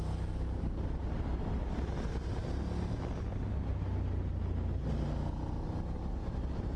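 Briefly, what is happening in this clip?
Ducati Monster's L-twin engine heard from the rider's seat. It runs with a steady low drone and rises in pitch several times as the bike accelerates on a winding road, easing off in between.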